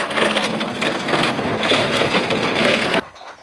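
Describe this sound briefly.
A husky team pulling a four-wheeled dryland training cart.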